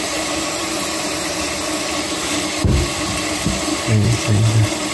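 Kitchen tap running into a stainless steel pot in the sink, a steady hiss of pouring water. A sharp knock about three seconds in is the loudest moment, with a fainter one just after.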